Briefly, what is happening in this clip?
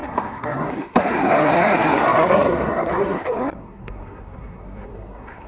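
Skateboard wheels rolling over street pavement.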